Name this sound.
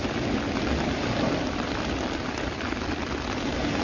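rain and surf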